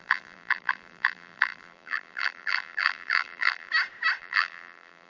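A hunter's turkey call sounding a loud series of hen-turkey notes to strike up a gobble. A few short, sharp cuts come first, then a run of two-tone yelps at about three a second, which stops about four and a half seconds in.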